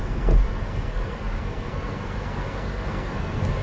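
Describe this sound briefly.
A car driving: a steady low rumble of engine and road noise.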